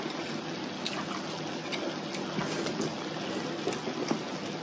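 Hotpot broth bubbling at a boil in an electric hot pot: a steady watery hiss, with a few light clicks of chopsticks on the pot.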